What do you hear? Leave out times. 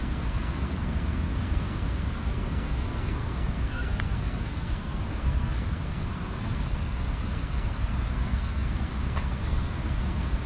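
Outdoor ambience.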